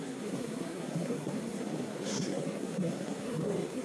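A single short sniff about two and a half seconds in, over a steady low room hum, with a few soft thuds.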